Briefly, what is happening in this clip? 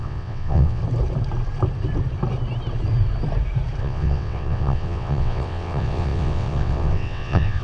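Outrigger canoe under way, racing: water rushing and slapping along the hull heard as a heavy, steady low rumble through the stern-mounted waterproof camera, with repeated splashes and knocks from the crew's paddle strokes.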